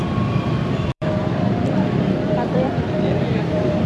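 Busy city street ambience: a steady traffic rumble under a murmur of distant voices, broken by a brief dropout about a second in.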